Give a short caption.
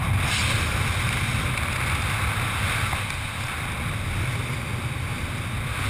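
Wind rushing over the microphone of a skydiver's camera during flight under an open parachute canopy.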